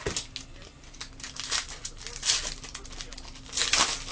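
Foil wrappers of Panini Contenders basketball card packs crinkling and tearing as they are pulled open by hand, with rustles throughout and the loudest rips at about two and a half and four seconds in.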